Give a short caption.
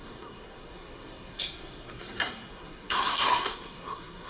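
A string of short clicks and clatters from handling at a drinking-water dispenser.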